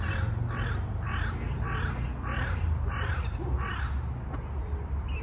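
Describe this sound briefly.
A crow cawing.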